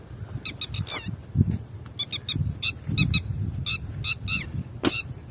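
A bird giving short, high squeaky calls in quick groups of three or four, with soft footfalls on the ground beneath and a single sharp click about five seconds in.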